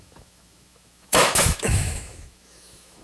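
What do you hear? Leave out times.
Grex 1850GB 18-gauge pneumatic brad nailer firing brads into plywood.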